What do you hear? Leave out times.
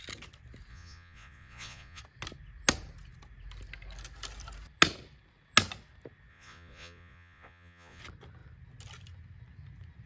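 Thin dry branches being chopped and snapped into kindling.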